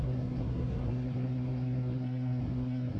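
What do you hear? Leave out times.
Single-engine light aircraft's piston engine and propeller, heard from inside the cabin.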